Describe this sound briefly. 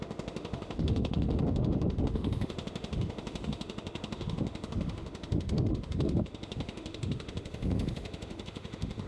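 Wind buffeting the phone's microphone in irregular gusts, with a faint steady hum underneath.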